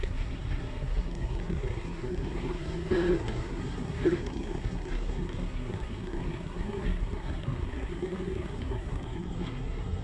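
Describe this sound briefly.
Bicycle rolling along a paved path: steady wind rumble on the camera microphone and tyre noise.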